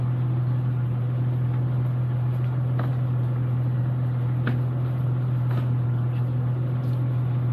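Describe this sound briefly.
Jeep Cherokee XJ engine running steadily at low revs.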